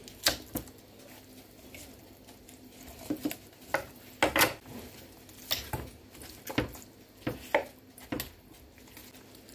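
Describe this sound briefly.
Kitchen handling sounds as raw chicken is skinned: scattered clinks and knocks of a knife and dishes with soft wet squishing, over a steady low hum.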